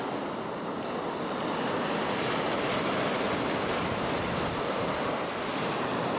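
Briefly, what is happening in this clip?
Small waves on a large freshwater lake breaking and washing up onto a sandy shore.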